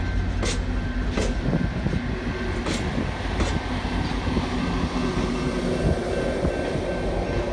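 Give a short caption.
Grand Canyon Railway passenger cars rolling past, their wheels clicking irregularly over the rail joints, over a steady low rumble of wind on the microphone.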